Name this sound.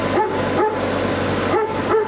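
dog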